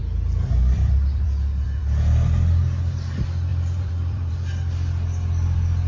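Low, steady engine rumble that swells about half a second in and then holds steady.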